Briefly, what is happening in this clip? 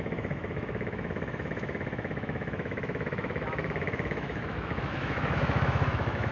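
Motorbikes running on the road: a steady engine hum.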